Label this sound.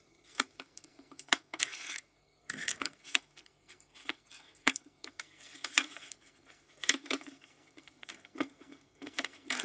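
kitchen utensils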